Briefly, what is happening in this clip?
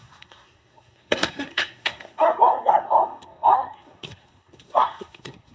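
A dog barking.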